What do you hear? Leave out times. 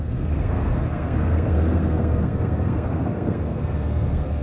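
Snowmobile engine running steadily while under way, with a faint whine and wind buffeting the microphone.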